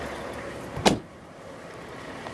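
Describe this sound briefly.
Getting out of a car: keys jangling and handling clicks.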